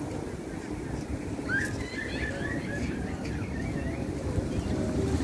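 Steady low outdoor rumble of wind on the microphone and distant road traffic. Faint high squeaky calls come in about one and a half seconds in.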